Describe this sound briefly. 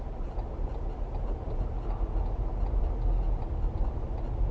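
Steady low rumble of a car's engine and tyres on an icy road, heard from inside the cabin.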